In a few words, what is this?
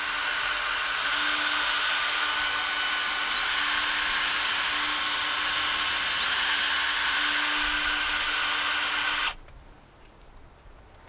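cordless drill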